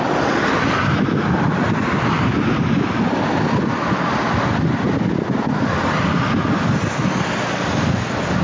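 Strong wind buffeting the microphone, over the tyre and engine noise of cars passing on a highway, which swells twice as cars go by.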